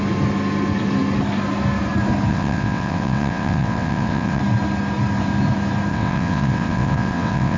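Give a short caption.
Electromagnetic ballasts of vintage SCAE pedestrian traffic-light lanterns humming on mains power while the lamps are lit.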